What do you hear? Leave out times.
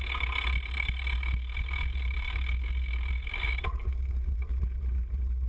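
Cyclocross bike riding fast over rough dirt and leaf-covered trail, heard from a handlebar-mounted camera: a loud, steady low rumble of wind and ground vibration on the microphone.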